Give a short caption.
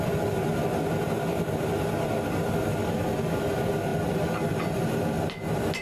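Hand hammer forging a glowing damascus steel billet on an anvil.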